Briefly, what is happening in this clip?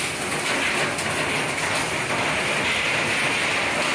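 Steady, loud machine noise with an irregular clatter running through it.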